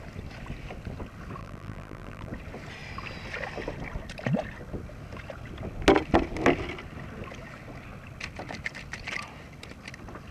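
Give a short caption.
Wind on the microphone and water moving against a plastic sit-on-top kayak at sea.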